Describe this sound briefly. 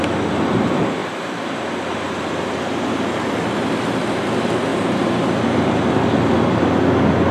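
Steady rushing noise on an airfield apron, swelling and easing.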